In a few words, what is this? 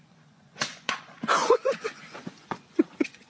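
golf swing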